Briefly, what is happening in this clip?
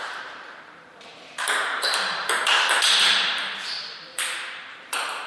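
Table tennis rallies: the celluloid-type plastic ball clicking off rubber-faced paddles and bouncing on the table in quick runs of hits, each click trailing off in a long echo in the hall. Three rallies follow one another.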